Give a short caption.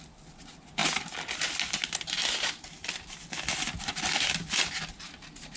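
Thin gold metallic foil sheets crinkling and crackling as they are handled and crumpled by hand, in three main spells with fainter crackles between.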